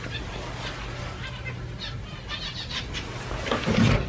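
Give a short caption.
Small aviary birds making short calls over a steady low hum.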